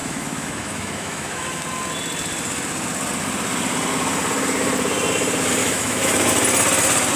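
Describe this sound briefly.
Street traffic noise with vehicle horns honking.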